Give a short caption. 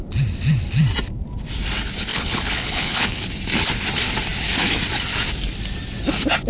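Short-handled hand hoe chopping and scraping in loose soil while digging up arrowroot tubers.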